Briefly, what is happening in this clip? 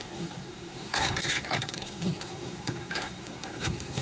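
Small handling sounds at a work table.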